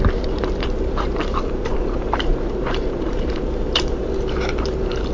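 Close-miked chewing and mouth-smacking, with irregular small crunches and wet clicks as crispy fried food is bitten and chewed.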